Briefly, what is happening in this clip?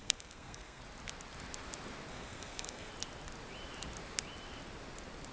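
Wood campfire crackling, with irregular sharp pops and snaps from the burning logs, over a steady low rushing noise.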